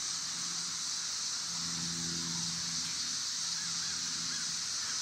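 Outdoor background sound: a steady high-pitched hiss, with faint low humming tones that come and go in short stretches a few times.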